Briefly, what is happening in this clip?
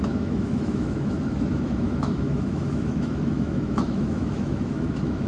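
A steady mechanical drone with a low hum.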